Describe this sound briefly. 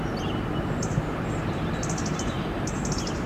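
Outdoor riverside ambience: a steady low background rumble and hum, with small birds chirping in quick trains of high, thin notes.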